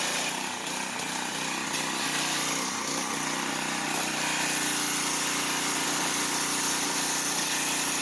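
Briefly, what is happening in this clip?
Small gas engine of a Craftsman pressure washer running steadily, with the hiss of its high-pressure water jet spraying a snowplow blade.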